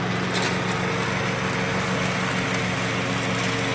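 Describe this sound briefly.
Ride-on lawn tractor engine running steadily with its mowing deck engaged, sucking fallen leaves into the rear collector bag.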